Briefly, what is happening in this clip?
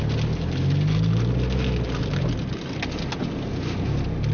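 4x4 vehicle's engine running.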